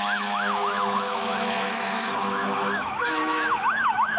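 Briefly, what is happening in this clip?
Several fire apparatus sirens sounding together as the vehicles pass.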